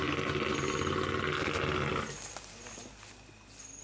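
Wild Asian elephant roaring loudly, a rough, noisy call that stops a little over two seconds in.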